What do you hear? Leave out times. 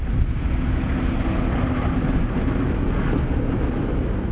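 A tram passing close by, its wheels rumbling on the rails, with a steady hum that is strongest as it draws alongside, under heavy low wind buffeting on the microphone.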